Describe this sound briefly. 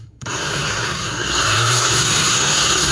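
Power drill boring a hole through painter's tape into a painted wall.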